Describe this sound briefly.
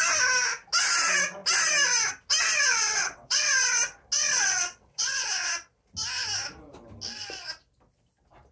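Rabbit screaming in distress while a Burmese python constricts it.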